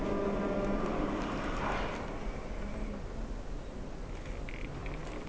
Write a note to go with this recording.
shotgun, the creaking is coming from the moving rotor, then the machine starts and stops